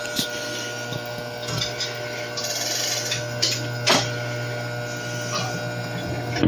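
Wurlitzer 1015 jukebox's record-changer mechanism running: a steady motor hum with a few light clicks as it carries the selected record up from the magazine to play position, then a loud clunk near the end.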